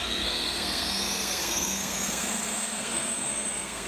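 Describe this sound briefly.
Pulling tractor's engine running hard under load as it drags a weight-transfer sled.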